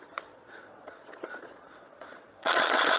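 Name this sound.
airsoft gun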